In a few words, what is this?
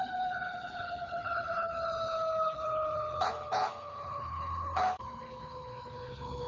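siren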